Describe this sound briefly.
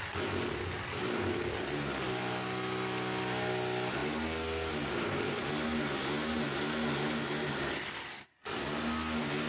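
Makita cordless drill running under load as it drives a rod into a heated leaf-spring rubber bush, its pitch wavering as the load changes.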